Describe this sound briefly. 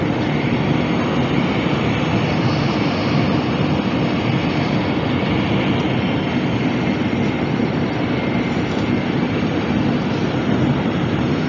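Steady rumble and rush of a Nozomi Shinkansen bullet train running at high speed, heard inside the passenger cabin.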